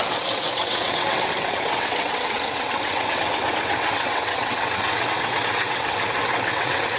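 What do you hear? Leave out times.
GEA-class diesel-electric locomotive pulling out under power, its engine giving a heavy low rumble as it approaches and passes.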